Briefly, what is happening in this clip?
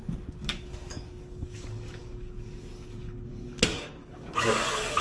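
Metal knocks and clanks as a steel bar is set in a hydraulic press brake.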